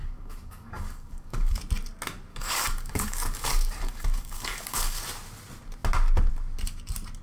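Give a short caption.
Foil hockey card packs being torn open and their wrappers crinkled, in irregular bursts of tearing and rustling with scattered sharp clicks between.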